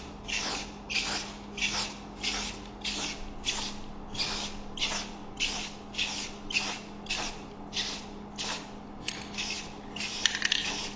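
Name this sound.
spray can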